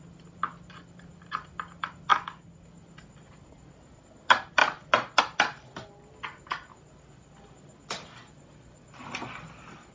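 Sharp clicks and knocks, scattered at first, then a quick run of about six loud knocks around the middle, with softer rustling near the end.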